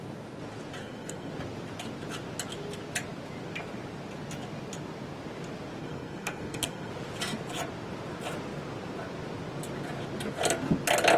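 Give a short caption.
Scattered light clicks and taps of pipe fittings and hose being handled and fitted onto a small engine's carburetor intake.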